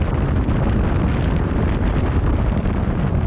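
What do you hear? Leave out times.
Steady wind rush and buffeting on the camera microphone of a moving motorcycle at road speed, with the KTM motorcycle's engine running underneath.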